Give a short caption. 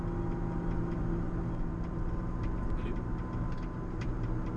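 JCB Fastrac 4220 tractor's diesel engine running steadily under load while it pushes a front snow plough through snow. A low hum carries a steady whine.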